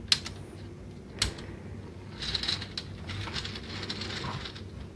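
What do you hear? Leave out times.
Plastic gears and drivetrain of an unpowered Lego Technic Porsche 42056 chassis clicking and rattling as it is worked by hand.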